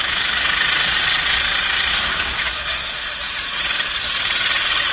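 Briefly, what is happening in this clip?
A 270 cc four-stroke rental kart engine running hard at race speed, heard from on board the kart.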